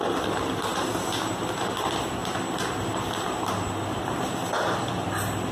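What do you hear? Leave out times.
Newspaper being folded and handled.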